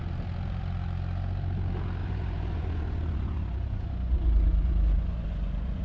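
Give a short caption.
John Deere 5310's three-cylinder diesel engine running steadily under load as the tractor churns through wet paddy mud on steel cage wheels.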